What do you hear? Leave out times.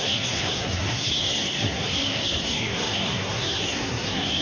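Express passenger train rolling slowly along a station platform, heard from the carriage doorway: a steady rumble of the coaches with a high wheel squeal that swells and fades.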